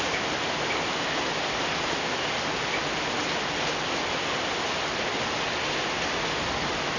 Beitou - Thunderstorm
Thunderstorm
H2n MS+XY 4ch
Taipei City, Taiwan, 19 August 2014